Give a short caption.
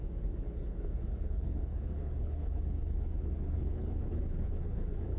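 Car engine and road noise heard from inside the cabin as the car accelerates away from a toll gate onto an expressway.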